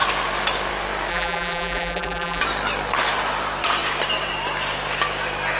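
Badminton rally: a shuttlecock struck back and forth by rackets in sharp smacks at irregular intervals, six or seven in all, with a brief shoe squeak on the court floor about four and a half seconds in. A murmur of voices runs under it.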